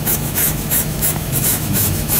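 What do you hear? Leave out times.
Graphite pencil shading on drawing paper.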